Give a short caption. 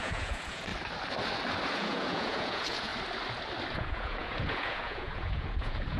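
Sea water washing and lapping against a rocky shore, with wind buffeting the microphone.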